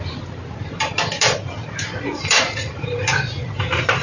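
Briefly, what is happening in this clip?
Scattered light clicks and knocks, a dozen or so at irregular spacing, over a low steady hum.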